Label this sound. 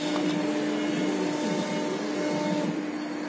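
CNC router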